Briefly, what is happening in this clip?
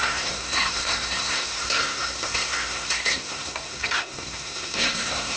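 Onions, peppers and garlic sizzling in hot oil in a cast-iron pot while a spoon stirs and scrapes through them.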